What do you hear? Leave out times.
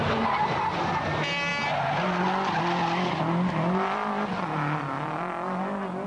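Toyota Celica GT-Four ST165 rally car's turbocharged four-cylinder engine revving hard, its pitch climbing and dropping again and again through gear changes and lifts, with tyre squeal as the car slides through corners.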